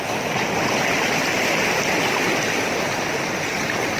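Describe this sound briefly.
Small sea waves washing and splashing against shoreline rocks.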